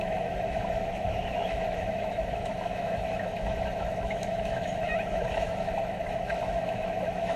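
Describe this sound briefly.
Steady underwater hum in a swimming pool, one even mid-pitched tone over a lower drone, with faint scattered clicks.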